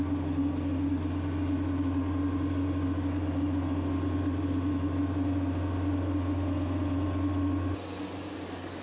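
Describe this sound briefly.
Kioti RX7320 tractor's diesel engine running steadily under load as it pulls a homemade chisel plow through the soil, heard from the cab.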